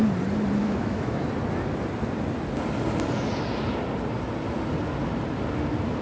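Steady sea surf and wind noise on the microphone. A low, wavering pitched drone fades out about half a second in.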